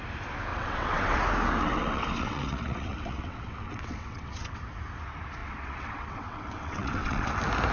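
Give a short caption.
Road traffic passing a railroad crossing: two vehicles go by, their tyre noise swelling and fading.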